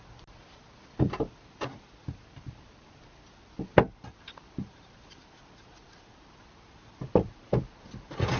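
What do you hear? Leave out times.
Old cast-iron spiral screw jack being handled on a wooden workbench: a series of sharp knocks and rubs as it is picked up, turned and set down on the wood.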